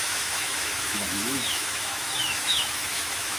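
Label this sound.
bird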